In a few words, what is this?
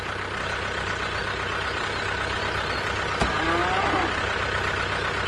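vehicle engine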